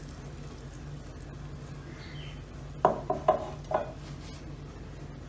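Low steady hum in a quiet kitchen; about two and a half seconds in, four light clinks in quick succession, a glass water jar knocking against steel bowls.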